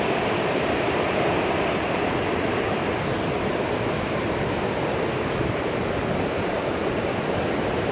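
A steady, even rushing noise with no distinct events or tones.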